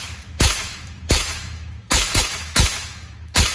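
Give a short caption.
Rossi RS22 semi-automatic rimfire rifle firing a 25-round magazine, about two dozen sharp shots with a short echo after each.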